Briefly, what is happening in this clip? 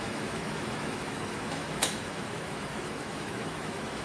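A pan of chicken and vegetables sizzling steadily under a glass lid, with a couple of light clicks.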